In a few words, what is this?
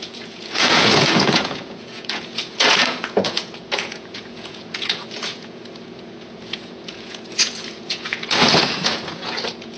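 breaking plastic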